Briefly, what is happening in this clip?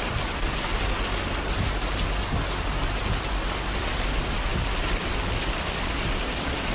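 Torrential rain drumming on a car's roof and windshield, heard from inside the car: a dense steady hiss full of small drop impacts, over a steady low rumble.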